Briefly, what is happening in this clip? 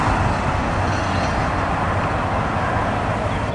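Freight train of steel boxcars rolling away along the track.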